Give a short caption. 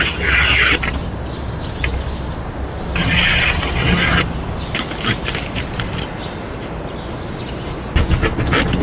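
A sheet of newspaper rustling and crackling in a few short bursts.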